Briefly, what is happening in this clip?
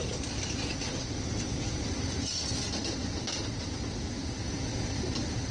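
Gas furnace running with its front panel off: the steady low rumble of the blower and burners, with a few sharp metal clicks scattered through it.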